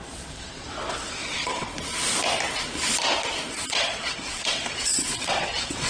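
Sharp, irregular clicks and taps of a bicycle pump head being handled and fitted onto a long-stemmed bicycle tyre valve, starting about a second in.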